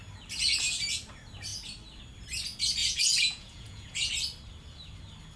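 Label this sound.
canary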